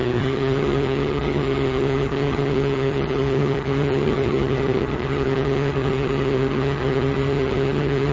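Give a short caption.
Syma X5C-1 toy quadcopter's four small coreless motors and propellers running at speed with a steady, loud high-pitched buzz.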